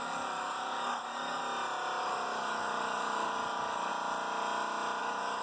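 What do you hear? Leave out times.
Makita electric angle polisher with a yellow cutting pad running against an aluminum truck drive wheel during the first-cut polishing stage.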